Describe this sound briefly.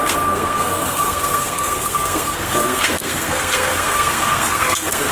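Rotis sizzling on a large flat iron griddle, with scattered sharp taps as a spatula lays down and turns them.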